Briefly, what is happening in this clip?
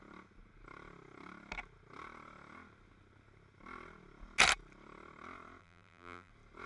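ATV (quad) engine revving up and down as it is ridden hard over a rough, muddy trail, with the machine clattering and knocking over the bumps.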